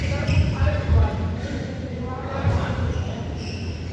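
Badminton play in a large indoor hall: a few short thuds and hits from the court, the loudest right at the start and about a second in, over indistinct voices carrying through the hall.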